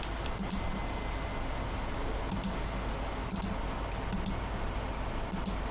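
Computer mouse clicking faintly: several sharp clicks, mostly in quick pairs about a second apart, as context menus are opened and items chosen. A steady low hum lies underneath.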